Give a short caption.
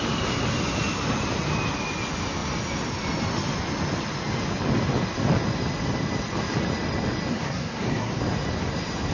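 F/A-18 Super Hornet's jet engines running while it is hooked to the catapult.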